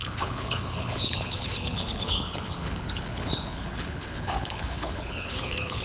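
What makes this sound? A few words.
siren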